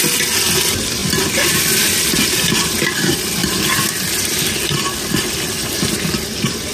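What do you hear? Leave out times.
Chopped onion and tomato sizzling in oil in an aluminium pot, stirred with a steel ladle that clinks and scrapes against the pot many times over the steady sizzle.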